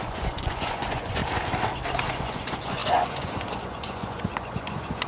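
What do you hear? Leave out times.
Hoofbeats of a Belgian Warmblood gelding moving under saddle on sand arena footing.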